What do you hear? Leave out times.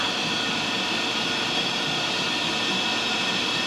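Steady rushing noise of a glass-bending burner flame used to heat and bend neon sign tubing.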